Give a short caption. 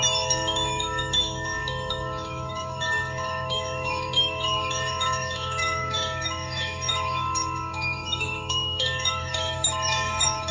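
Metal wind chimes jingling: many small strikes set off overlapping bell-like tones that ring on and blend, over a steady low hum.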